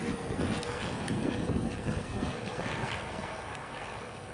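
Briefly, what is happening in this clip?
Cessna 402C's twin piston engines and propellers on a landing pass.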